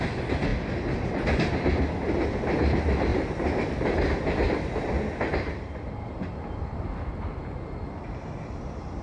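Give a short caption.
Freight train of container wagons rolling past, the wheels clattering over rail joints.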